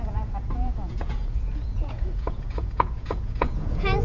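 Cleaver chopping lemongrass on a round wooden chopping block: a run of sharp knocks, about two or three a second, starting about a second in.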